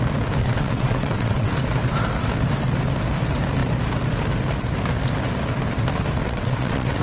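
Steady rain falling, a constant rushing noise heavy in the low end, with a few faint ticks of drops.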